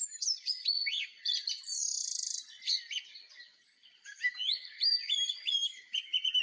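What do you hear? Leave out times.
Several songbirds singing at once: a busy, overlapping mix of chirps, trills and whistles, with short lulls now and then.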